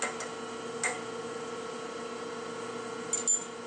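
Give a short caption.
Vertical milling machine running with a steady hum of several tones.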